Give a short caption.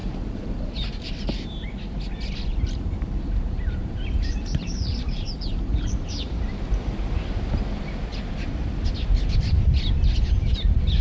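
Many small birds chirping.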